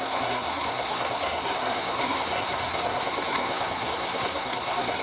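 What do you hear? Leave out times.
Singer Simple 3232 sewing machine stitching a one-step buttonhole at steady speed: motor hum under a fast, even needle clatter, starting abruptly as the foot control is pressed.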